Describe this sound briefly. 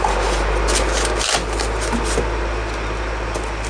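Packing being handled as a CPU cooler is pulled out of its foam insert in a cardboard box: rustling and scraping with scattered small knocks.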